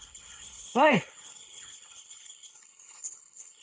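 Night insects chirring as two steady high-pitched tones, the lower one dropping out about two-thirds of the way through. A man's short startled "hey" about a second in is the loudest sound.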